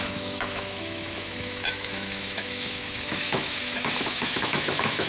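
A chicken stroganoff with mushrooms and tomato paste sizzling in a frying pan while a utensil stirs it. The utensil clicks sharply against the pan a few times, then a quicker run of small stirring clicks follows in the second half.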